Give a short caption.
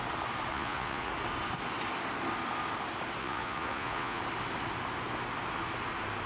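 Jet airliner engines running, a steady loud roar with a faint high whine over it.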